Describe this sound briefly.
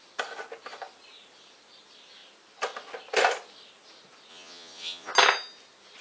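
Steel spanners and tools clinking and clanking on a workbench as they are picked up and set down.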